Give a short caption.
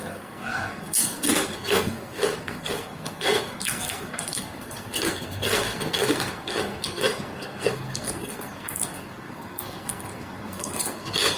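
Spoons clinking and scraping against a ceramic soup bowl and plate, in scattered clusters of light clicks, with close-miked chewing in between.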